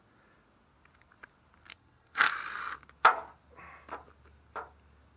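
A short hiss of aerosol carburetor cleaner spraying for about half a second, followed by a sharp click and a few light knocks and clatters of small engine parts being handled.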